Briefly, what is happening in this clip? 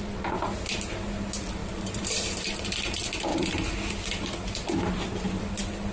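Hot oil crackling and spitting in an aluminium pot as the seeds in it pop, a tempering on the stove.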